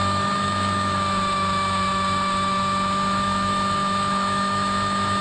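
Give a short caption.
Trex 450-clone electric RC helicopter in flight, heard from a camera mounted on its frame: a steady high whine from the motor, gears and rotor. Its pitch dips briefly a few times, with low rushing swells of air now and then.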